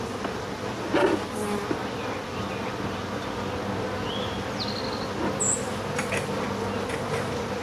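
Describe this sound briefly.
Honey bees buzzing steadily over an open hive. A few light wooden knocks come from the hive tool and frames being worked loose.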